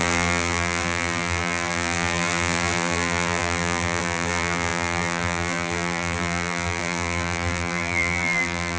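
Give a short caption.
Sea waves washing in over a rocky shoreline.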